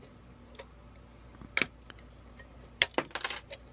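Small metal clicks and taps from parts and tools of a 1952 Zeiss Ikon Ikoflex IIa camera being handled during teardown: one sharp click a little under two seconds in, then a quick cluster of clicks with a brief metallic ring about three seconds in.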